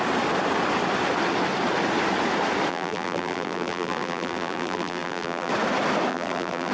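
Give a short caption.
A shallow hill river rushing steadily over stones, an unbroken wash of water noise.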